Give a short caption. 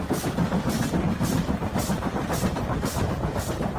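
Steam locomotive working hard, its exhaust beating in a fast, even rhythm.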